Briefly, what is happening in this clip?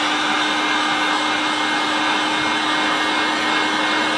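Electric heat gun running steadily with a fan hum as it heats a bent section of green bamboo to soften it for straightening.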